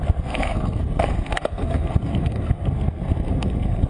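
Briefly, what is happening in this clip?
Steady rush and low rumble of a mountain bike rolling fast over a dirt trail: tyre noise and wind buffeting on the bike-mounted camera's microphone, with scattered clicks and rattles from the bike.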